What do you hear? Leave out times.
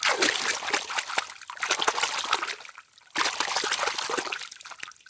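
Water trickling and splashing, in several stretches broken by short gaps.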